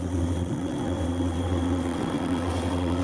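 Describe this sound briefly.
Two Renfe class 333.3 diesel locomotives working in multiple, hauling a train of cement tank wagons past at close range.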